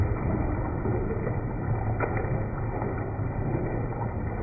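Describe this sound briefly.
Water splashing and sloshing in a shallow fish tank as a man wades and grabs at rohu fish, over a steady rush of water from an inlet pipe.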